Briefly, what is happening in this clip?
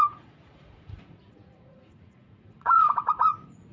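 Zebra dove cooing.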